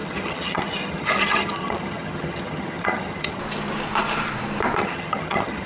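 An aluminium idli plate and steel kitchenware clinking and scraping as steamed idlis are lifted out of the moulds into a plastic box: a scatter of short, sharp metal clicks.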